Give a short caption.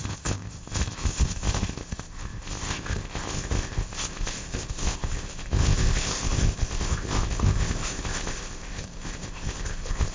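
Mountain bike tyres rolling over snow: continuous crunching and crackling, with many small clicks and knocks throughout.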